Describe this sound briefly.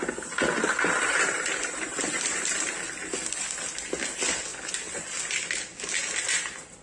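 Popped popcorn pouring from a plastic colander into a plastic bowl: a dry, rustling tumble with scattered light taps.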